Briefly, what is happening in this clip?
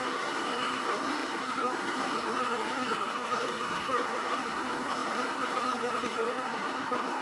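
Electric dough mixer's motor running steadily while its dough hook kneads a semolina and flour bread dough in a stainless steel bowl, a continuous even hum.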